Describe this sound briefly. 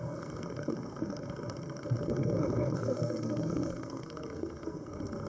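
Muffled underwater noise heard through a camera housing on a dive, uneven and low-pitched, with a few sharp clicks.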